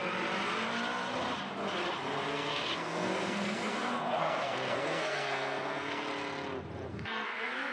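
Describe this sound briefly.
Drift cars sliding through corners, engines revving high and dropping again and again while the tyres squeal.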